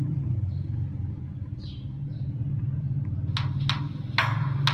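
A steady low background rumble. About three seconds in, a track from the memory card starts playing through the VGOTEL i550 keypad phone's small loudspeaker, opening with a run of sharp percussive hits.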